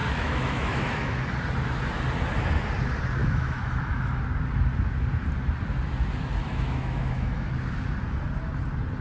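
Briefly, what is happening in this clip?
Road traffic passing close by.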